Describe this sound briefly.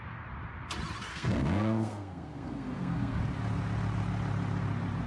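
Lamborghini Huracán LP610-4's V10 exhaust, heard from behind the quad tailpipes: idling.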